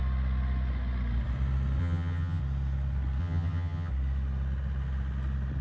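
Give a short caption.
Heavy diesel engine of earthmoving machinery running continuously.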